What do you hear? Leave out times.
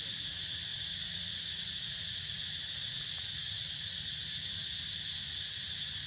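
A steady insect chorus of crickets or cicadas, a constant high-pitched buzz that holds unchanged throughout.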